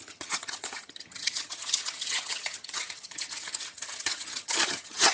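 Plastic foil wrapper of a Topps Match Attax card sachet crinkling and tearing as it is handled and torn open: a run of small crackles, a little louder about five seconds in.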